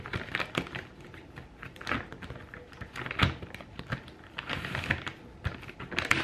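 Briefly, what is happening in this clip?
Makeup containers and tools being picked up, opened and set down.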